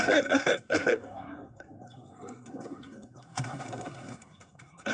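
Domestic pigeons cooing in a loft, with a brief rustle a little past the middle.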